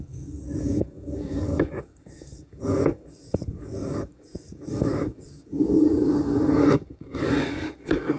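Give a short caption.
A knife cutting down into a glitter-coated foam block.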